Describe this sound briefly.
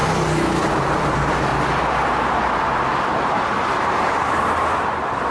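Road traffic on a busy causeway.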